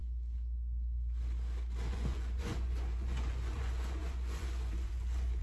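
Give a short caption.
Rustling of a cloth drawstring dust bag and the white wrapping inside it being handled and unfolded, with a few soft bumps, over a steady low hum.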